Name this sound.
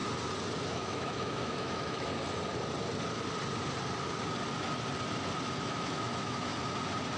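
combine harvester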